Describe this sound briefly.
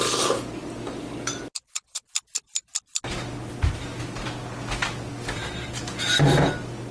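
Spoon clinking lightly against a ceramic mug.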